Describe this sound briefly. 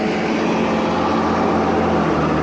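Tata Hitachi crawler excavator's diesel engine running steadily under hydraulic load as the arm is raised.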